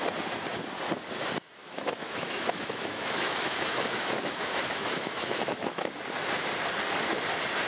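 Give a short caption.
Freight train's covered grain hopper cars rolling past at close range in a steady, continuous rumble of wheels on rail.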